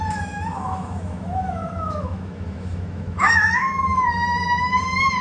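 An animal howling: two long, high calls, each held at a steady pitch for a second or two and sliding down at the end, the second louder and longer.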